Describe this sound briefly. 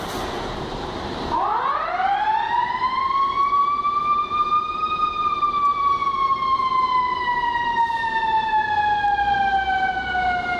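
Fire apparatus siren wailing as fire trucks respond to a call.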